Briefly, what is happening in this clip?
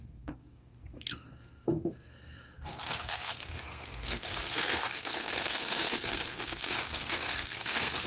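White packing paper crinkling as it is handled and unwrapped, after a few light clicks.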